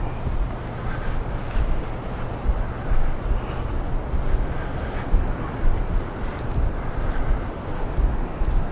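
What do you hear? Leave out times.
Wind buffeting the camera microphone in uneven gusts over a low, steady rumble.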